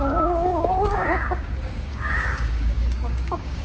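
Chickens calling while they feed: a drawn-out, wavering hen call for the first second and a half, then a couple of short clucks, over a steady low rumble.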